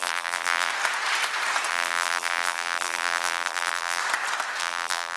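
Audience applauding, a dense, steady patter of many hands clapping that fades out near the end.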